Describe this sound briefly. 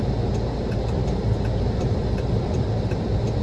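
Car driving over snow-covered, badly rutted streets, heard from inside the car as a steady low road rumble.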